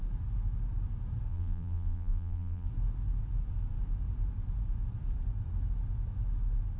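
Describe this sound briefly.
Steady low rumble of a car moving slowly, heard from inside the cabin.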